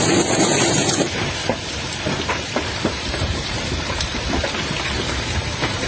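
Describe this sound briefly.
Hailstorm: hailstones pelting down on a garden lawn and paving in a dense, steady clatter.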